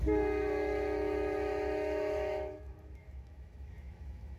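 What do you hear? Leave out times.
A diesel locomotive's multi-note air horn sounds four blasts in the pattern long, long, short, long, the standard grade-crossing signal.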